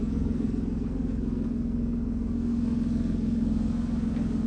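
Steady low hum of an engine or motor running at an even speed, with a low rumble beneath it.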